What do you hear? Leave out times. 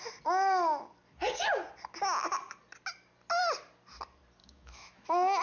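A baby laughing and squealing in high-pitched bursts.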